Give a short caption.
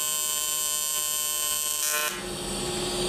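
TIG welder arc buzzing steadily while welding aluminum tabs, run on AC as aluminum needs. There are two welds.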